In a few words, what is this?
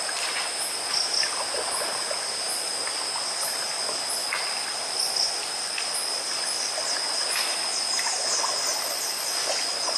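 fishing net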